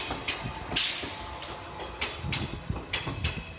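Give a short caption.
JR Kyushu 415 series electric train pulling out of the station and running past, its wheels clicking over the rail joints in a steady clickety-clack.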